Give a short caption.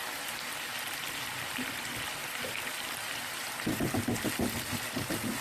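Chicken pieces sizzling in oil in a nonstick frying pan, a steady crackling hiss.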